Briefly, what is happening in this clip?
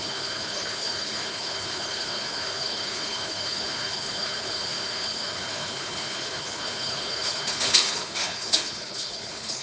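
Machine-room sound of a 1971 Flohr Otis lift with a DC gearless machine and relay controller: a steady running hum while the car travels.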